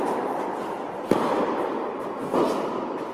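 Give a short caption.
Tennis balls being hit back and forth in a rally.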